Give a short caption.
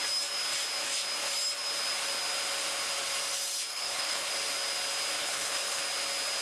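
Hoover bagless cyclonic vacuum cleaner running steadily with its air intake being clogged and partly freed, so its suction swings between high and lower.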